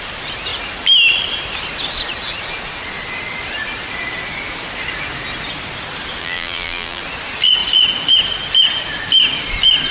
ruthenstrom, drochtersen, birdcalls - vogelstimmen am aussendeich, ruthenstrom drochtersen, mai 2007
Drochtersen, Germany, 28 May